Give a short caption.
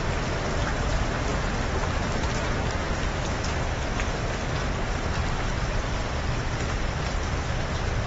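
Steady rain falling, an even wash of many fine drops.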